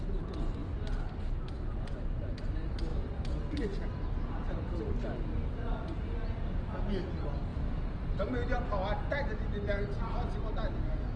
National Dr. Sun Yat-sen Memorial Hall, Taipei City - Play chess
Play chess, A group of men playing chess, Hot weather